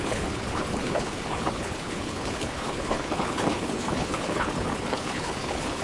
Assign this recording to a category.
Soundscapes > Nature